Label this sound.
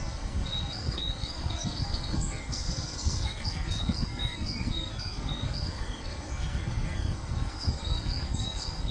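bird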